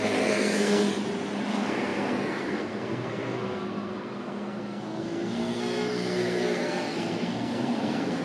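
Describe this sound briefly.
Road traffic: cars driving past over a steady engine hum.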